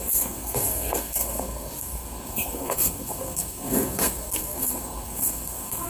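Kittens' claws scratching and tapping on a cardboard box and the newspaper lining it as they wrestle, a scatter of faint irregular clicks and rustles, the sharpest a little before 4 seconds in.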